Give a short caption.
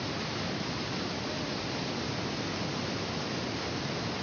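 Steady, loud rush of a large waterfall: the American Falls at Niagara pouring over the brink close to the microphone.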